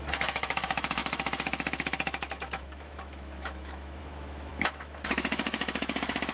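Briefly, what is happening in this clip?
GB GBM180L hydraulic breaker on an excavator hammering its chisel into a concrete slab.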